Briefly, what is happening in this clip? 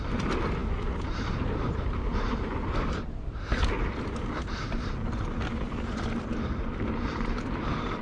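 Mountain bike descending a rough downhill trail: wind rushing over a helmet chin-mounted camera's microphone, with tyre noise and the bike's rattles and knocks over the bumps.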